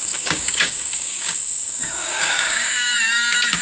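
Steady high-pitched drone of insects calling in the trees, with a couple of sharp taps in the first second and a brief high vocal sound near the end.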